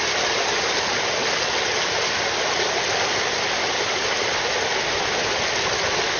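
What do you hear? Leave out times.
Rain runoff rushing in a shallow, fast, foamy flow over a creek's frozen ice bed, the water with nowhere to go but on top of the ice.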